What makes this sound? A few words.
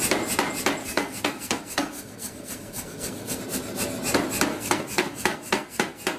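power hammer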